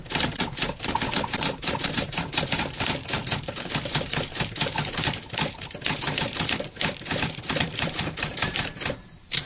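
Typewriter keys striking rapidly, one clack after another, with a short ring near the end.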